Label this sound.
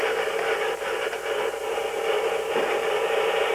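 toy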